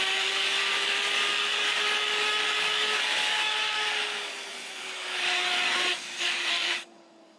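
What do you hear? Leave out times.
Compressed air from an air-compressor hose hissing steadily onto a fidget spinner.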